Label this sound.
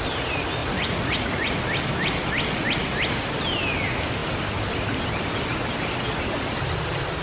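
bat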